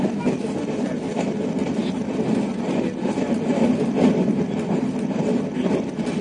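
Passenger train running at speed, heard from on board: a steady rumble of wheels on the rails, with irregular clicks and knocks.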